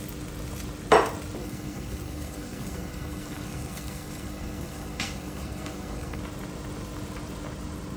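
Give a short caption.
Chicken tinola broth boiling hard in a stainless steel pan, a steady bubbling hiss. A handful of sharp clinks and knocks of utensils and cookware are scattered through it.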